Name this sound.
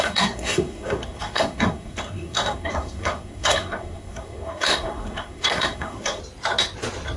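hand tool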